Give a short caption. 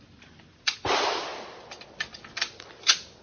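Sharp clicks and clacks of a pistol and its magazine being handled.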